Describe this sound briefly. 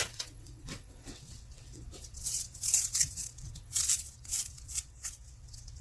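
A 1992 Fleer Ultra Series 2 baseball card pack wrapper being torn open and crinkled.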